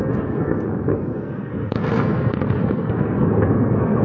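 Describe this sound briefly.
Aerial fireworks display: a continuous barrage of booming shell bursts and crackle.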